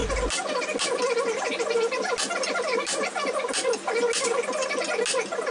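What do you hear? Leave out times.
Hand hammer striking a small chisel to cut marking lines into steel clamped in a vise.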